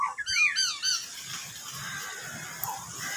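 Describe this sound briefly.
Several birds chirping and calling in quick, sweeping notes.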